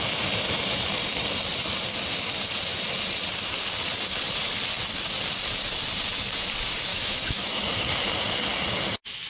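Bream fillets sizzling in smoking-hot peanut oil on a wok over a propane burner as they blacken: a loud, steady hiss. It breaks off for an instant near the end and comes back quieter.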